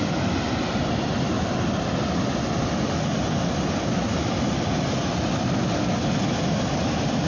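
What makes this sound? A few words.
waterfall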